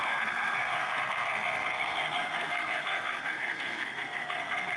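HO-scale model train running into a staging track, a steady engine-like running sound with little bass, easing off slightly near the end.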